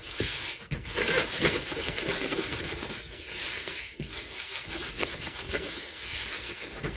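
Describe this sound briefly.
Hands rubbing and kneading dry, crumbly bath bomb mix against the sides of a plastic bowl: a continuous gritty scratching with a few brief pauses, as blue mica colourant is worked through the powder.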